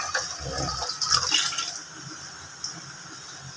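Coconut milk poured from a glass bowl through a plastic strainer of grated coconut into a metal pan, splashing and trickling for a couple of seconds before dying away. A sharp knock comes right at the start.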